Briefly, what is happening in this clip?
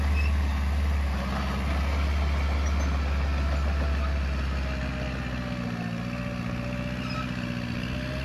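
Heavy diesel engine of an earthmoving machine running steadily.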